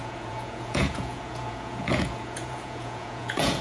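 Three short, sharp knocks, about a second in, just after two seconds, and the loudest near the end, the last as a hand reaches up to the camera; under them the steady hum of an electric fan.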